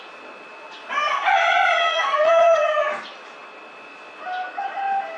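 A rooster crowing once, a loud call of about two seconds, followed near the end by a fainter, shorter crow.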